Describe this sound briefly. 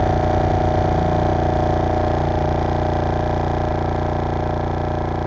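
A cheap 12-volt air compressor runs steadily with an even mechanical hum while it pumps air into a truck tyre.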